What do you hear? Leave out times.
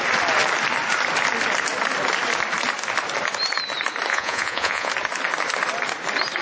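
Audience applauding.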